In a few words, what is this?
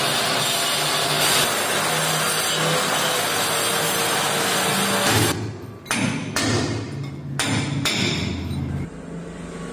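power tool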